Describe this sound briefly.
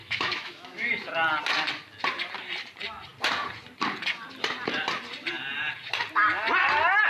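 Badminton rally: a run of sharp clicks of rackets striking the shuttlecock.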